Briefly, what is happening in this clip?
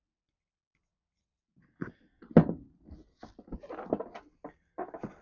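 Handling noises from a motorcycle saddlebag and its mounting hardware.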